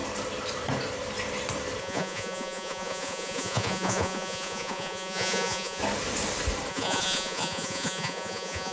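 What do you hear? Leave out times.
Light clicks and knocks of a circuit board being handled and set down on a workbench: a couple of single ticks.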